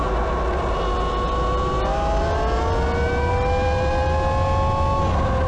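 Eride Pro SS electric dirt bike's motor whining under way. The pitch climbs steadily for about three seconds as it speeds up, then drops as it eases off, over a steady low rumble.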